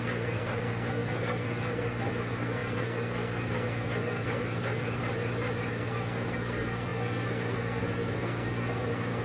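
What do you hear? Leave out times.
Tractor engine running steadily, driving a hydraulic carrot-topping implement along the beds as it cuts the tops off the carrots. A constant drone that holds the same pitch and level throughout.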